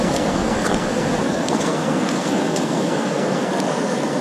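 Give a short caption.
Mountain river rapids rushing steadily at close range.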